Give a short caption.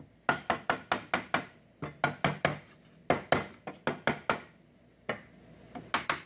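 Hammer tapping on a wooden block held against the plastic tool-holder carousel of a Bridgeport Torq-Cut 22 tool changer, driving the tool clips into place.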